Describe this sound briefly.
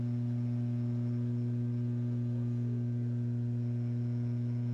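Fokker 50's Pratt & Whitney Canada turboprop engines at takeoff power, heard from inside the cabin right beside a six-bladed propeller: a loud, steady low drone that holds one pitch through the takeoff and initial climb.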